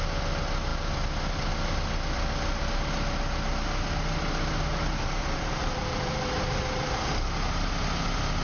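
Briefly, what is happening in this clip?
Forklift engine running steadily, with a whine above it that changes pitch a few times as the raised mast and forks are worked hydraulically.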